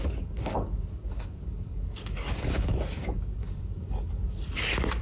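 Paper pages of a picture book turned and smoothed by hand: soft rustling swishes of paper, the loudest about five seconds in.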